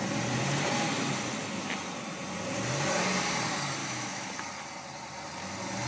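2013 Ram 1500 engine revved up and let back down about three times through its factory dual exhaust with the stock mufflers, the pitch rising and falling with each rev.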